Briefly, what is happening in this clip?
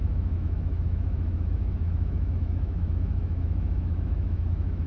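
Volvo D8K 7.7-litre six-cylinder turbo diesel of a Volvo B8RLE bus, heard from inside the passenger cabin: a steady low idle while the bus stands.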